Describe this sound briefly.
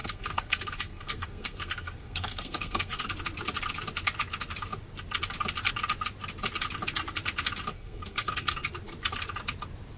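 Typing on a computer keyboard.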